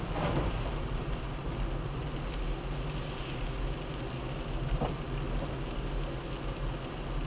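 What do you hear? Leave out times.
Car driving on a wet road in the rain, heard from inside the cabin through a dashcam's built-in microphone: a steady low engine and tyre rumble with the hiss of rain and spray.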